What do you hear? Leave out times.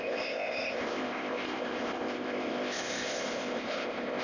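Kawasaki two-stroke triple motorcycles riding by, several engines running and revving up and down.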